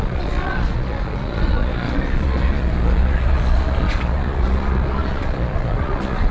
Sitting in the park near the entrance plaza, Binaural recording, Zoom H6+ Soundman OKM II
Huangpu, Shanghai, China, November 2013